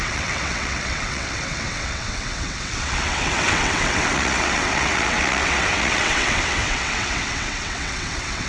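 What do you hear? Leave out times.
Wind and surf noise: a steady rushing hiss over a low rumble.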